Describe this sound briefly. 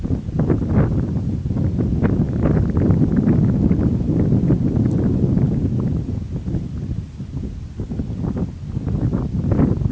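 Wind buffeting the microphone in a steady low rumble, with scattered light clicks and rustles from hands picking small shells out of dry grass.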